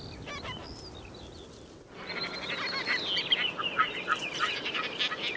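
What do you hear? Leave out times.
A flock of ruffs calling.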